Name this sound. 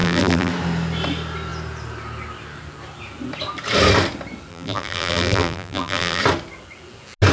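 sewing machine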